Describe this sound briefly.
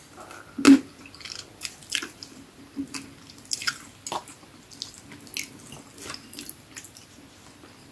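Close-up mouth sounds of someone eating chicken and rice: quiet chewing with soft wet smacks and small clicks.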